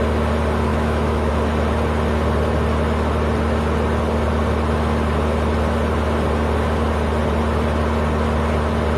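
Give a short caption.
Cessna 152's four-cylinder Lycoming engine and propeller drone steadily, heard from inside the cockpit.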